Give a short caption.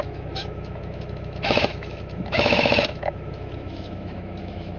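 AK-pattern airsoft rifle firing four short full-auto bursts, a rapid rattle of shots.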